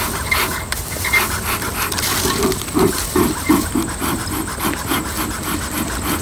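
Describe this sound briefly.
Bee smoker being lit with pine straw: the straw rustles as it is packed into the can.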